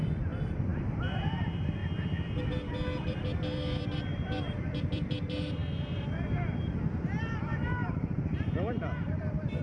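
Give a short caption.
A crowd of motorcycles and scooters running together at low speed in a procession, with horns tooting on and off and people's voices shouting over the engines.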